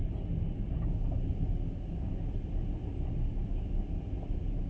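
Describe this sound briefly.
Steady low rumble of a moving passenger train, heard from inside the carriage.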